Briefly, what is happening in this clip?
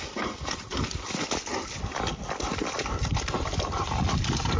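Belgian Malinois digging and pawing in wet mud, an irregular run of squelching, slapping knocks from its paws and snout.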